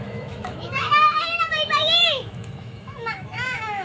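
A young child's high-pitched voice calling out in a long, wavering cry about a second in, then a shorter call near the end, over a steady background hiss.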